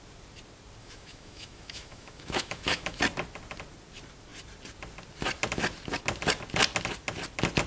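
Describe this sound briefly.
Paintbrush scratching and dabbing paint onto paper in quick, short strokes.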